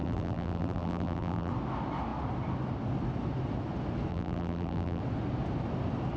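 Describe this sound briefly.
Steady cabin running noise inside a 700 series Shinkansen car travelling along the line: an even low rumble that doesn't rise or fall.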